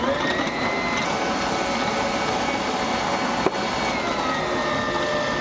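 Electric stand mixer running, its beater creaming butter and sugar in a stainless steel bowl. The motor spins up at the start to a steady whine, with a single knock a little before three and a half seconds in and a slight drop in pitch just after.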